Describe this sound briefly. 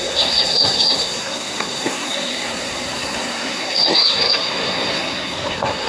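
Small birds calling.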